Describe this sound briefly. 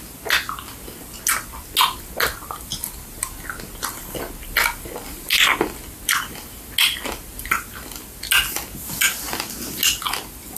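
Close-up mouth sounds of eating hard watermelon jawbreaker candy.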